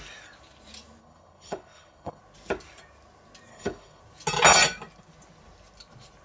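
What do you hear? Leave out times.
Kitchen knife cutting pickled gherkins into chunks on a wooden cutting board.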